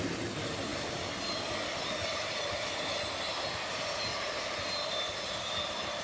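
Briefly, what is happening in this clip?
A freight train of container flatcars rolling past behind an EH500 electric locomotive: a loud, steady rumble and rattle of wheels on rail, with a thin high wheel squeal over it.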